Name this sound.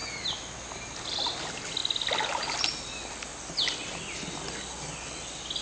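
water splashing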